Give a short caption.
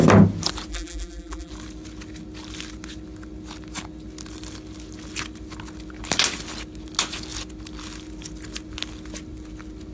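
Slime being pressed and poked in the compartments of a plastic container, with the plastic being handled: a run of small sticky clicks and crackles.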